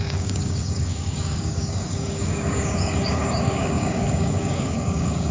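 Outdoor riverside ambience: insects buzzing steadily at a high pitch, short bird chirps here and there, and a low rumble underneath.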